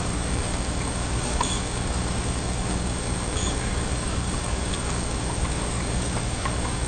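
Steady low electrical hum and a constant high-pitched whine from the recording equipment, with a few faint ticks about one and a half and three and a half seconds in.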